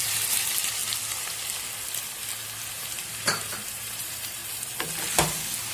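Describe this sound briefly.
Cauliflower and potato frying with spice paste in oil in a kadai: a steady sizzle that slowly eases off.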